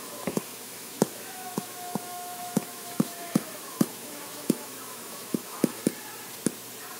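Stylus tapping and clicking on a tablet screen while numbers are handwritten: about sixteen short, faint taps at uneven intervals, one with each pen stroke.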